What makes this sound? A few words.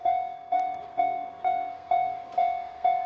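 level crossing bell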